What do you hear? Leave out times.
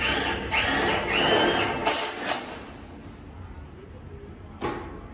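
Cordless drill running in short bursts against a steel door frame, mixed with sharp metallic knocks.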